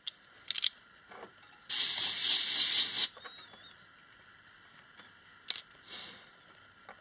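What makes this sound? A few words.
air blow gun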